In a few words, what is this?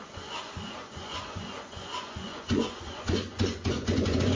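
car engine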